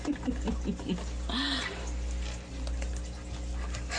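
Plush toys and their fabric wrap being handled and folded, soft rustling, with a few short vocal sounds in the first second and a half. A steady low hum runs underneath.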